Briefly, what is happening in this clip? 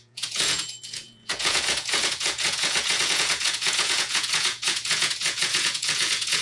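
IBM Selectric Model 1 electric typewriter typed on rapidly, a dense run of sharp clacks broken by a few brief pauses, over the steady low hum of its running motor.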